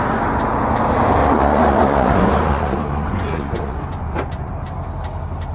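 Road traffic going by: one vehicle swells loudest about one and a half seconds in and fades, over a steady low engine hum. A few light clicks come in the second half.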